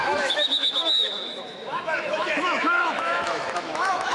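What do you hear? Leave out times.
Crowd of spectators shouting and cheering on fighters at a full-contact karate bout, many voices overlapping.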